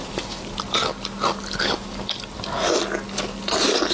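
Close-miked wet biting and chewing of soft braised pork intestine: a run of short smacking clicks, with the loudest, longer bites about three seconds in and near the end. A faint steady hum runs underneath.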